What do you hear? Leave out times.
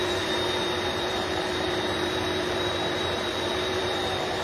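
Airbus Beluga ST's twin turbofan engines running at taxi power.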